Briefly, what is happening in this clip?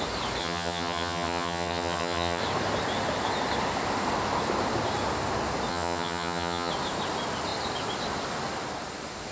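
Steady hiss of a summer rain shower falling on grass, with faint chirping throughout.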